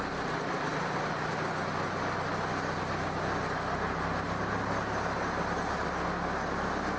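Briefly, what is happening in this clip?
Zetor 7245 tractor's four-cylinder diesel engine running while the tractor is manoeuvred in reverse, its engine note stepping up and down several times with the throttle.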